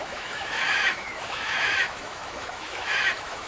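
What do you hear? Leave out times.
Steady trickling of running water, with several brief louder bursts over it.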